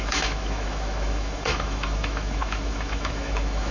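Computer keyboard being typed on: irregular key clicks, two of them louder, about a third of a second and one and a half seconds in, over a steady low hum.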